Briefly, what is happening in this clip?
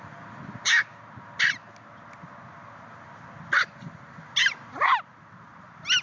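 Maltese puppies yipping and barking as they play, about a dozen short high-pitched yaps scattered through, some in quick pairs.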